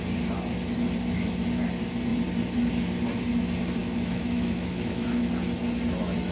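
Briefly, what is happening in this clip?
Whirlpool top-loading washing machine running with a steady low hum, its load running a little off balance.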